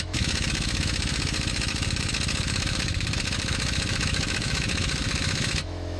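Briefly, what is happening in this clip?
Half-inch air impact wrench hammering on a 32 mm rear axle nut.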